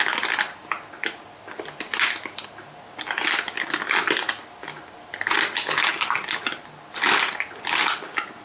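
A clear plastic bag crinkling as it is handled, in irregular bursts with short pauses between them.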